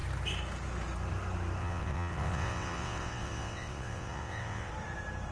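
A low, steady vehicle-engine rumble that swells a little about one and a half seconds in and eases off later.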